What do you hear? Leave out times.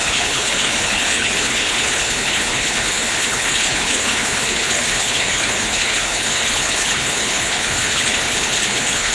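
Band sawmill running free, not yet cutting: a steady, loud hiss from the spinning band blade and its drive.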